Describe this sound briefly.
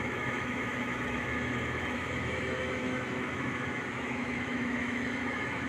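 Truck-mounted mobile crane's diesel engine running steadily at an even pitch and level.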